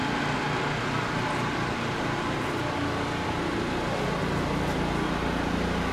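Steady drone of a vehicle's engine and road noise, even throughout with a low hum.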